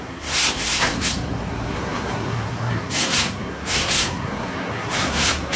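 A paintbrush rubbing across a stretched canvas in a series of short, faint swishing strokes as lines are sketched.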